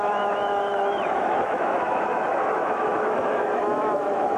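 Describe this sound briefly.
An echoing voice over a stadium's loudspeakers, with some long held tones, over steady crowd noise.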